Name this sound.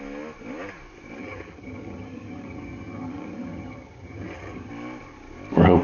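dirt bike engine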